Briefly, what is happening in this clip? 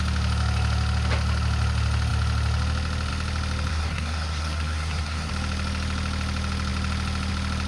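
CAT 303C CR mini excavator's diesel engine running steadily.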